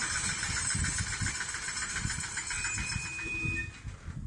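Freight train of open gondola wagons rolling slowly under braking, with wheels knocking, a steady hiss and a brief high squeal. The noise dies away sharply near the end as the train comes to a stop.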